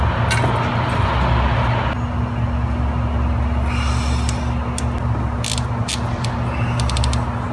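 Light metallic clicks and clinks of a long torque wrench and socket being handled on cylinder head bolts, a quick run of clicks near the end, over a steady low hum.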